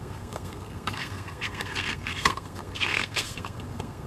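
A paper page of an album photobook being turned by hand: a couple of seconds of paper rustling and sliding with a few crisp clicks, loudest about halfway through.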